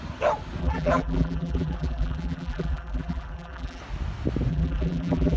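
A dog barking three times in quick succession, about half a second apart, then quieter for the rest of the moment.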